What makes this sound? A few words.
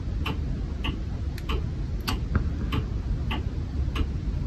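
ticking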